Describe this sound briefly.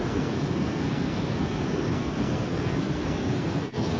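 Steady rush of water pouring over a small rocky cascade and rapids.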